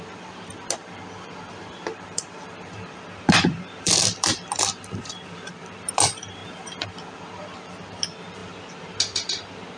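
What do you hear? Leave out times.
Small hard objects handled and set down on a work mat: scattered clicks and clacks.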